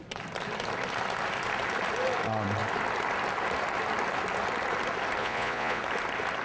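Audience applauding steadily for several seconds, a dense patter of many hands clapping that builds up about half a second in and eases off slightly near the end.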